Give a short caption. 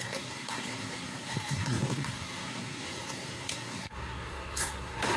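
Hand screwdriver working screws out of a scooter's plastic rear body panels: scattered sharp clicks and knocks of the tool and plastic parts, with a couple of short low creaks, over the steady hum of an electric stand fan.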